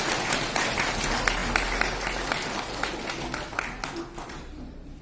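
Audience applauding with dense clapping that dies away in the last second or so.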